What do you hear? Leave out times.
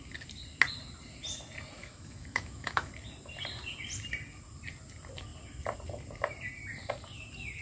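An Indian Spitz puppy crunching dry dog food from a stainless steel bowl: quiet, scattered crisp crunches and clicks, a few sharper than the rest. Birds chirp faintly in the background.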